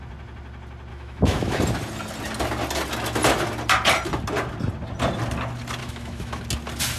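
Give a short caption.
McNeilus rear-loader garbage truck's packer blade compacting a load of wooden crates and boards, the wood cracking and splintering as it is crushed over the engine and hydraulics working under load.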